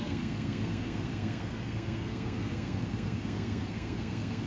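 Racing kart engines idling together as a steady, loud, low drone with no distinct revs.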